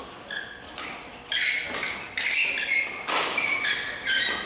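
Badminton rally sounds on a gym court: rackets tapping the shuttlecock, with several sharp knocks and short squeaks of shoes on the court floor.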